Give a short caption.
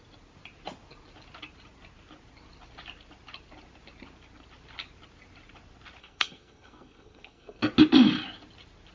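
Close-miked eating mouth sounds: scattered soft wet clicks and lip smacks from chewing king crab meat and licking fingers.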